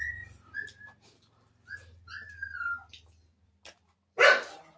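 A dog whining off-camera in short high whimpers, one drawn out and falling, then giving one loud sharp bark near the end.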